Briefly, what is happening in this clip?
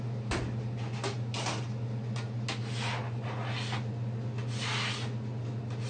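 Repeated short scraping strokes of a hand scraper across a plastic cutting board, clearing off brisket scraps, over a steady low hum.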